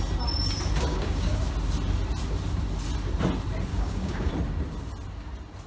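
Inside a Singapore MRT C751B train car standing at the platform, its air conditioning running with a steady low hum, with scattered clicks and faint voices. The sound fades out near the end.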